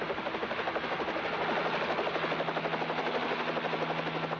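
Tandem-rotor helicopter's rotors chopping in a rapid, steady beat over a low engine hum that grows stronger about two seconds in, as it comes down to land.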